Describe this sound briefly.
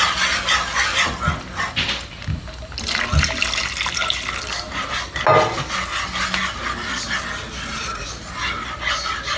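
Wire whisk stirring and scraping through sauce in a metal pan, in stretches.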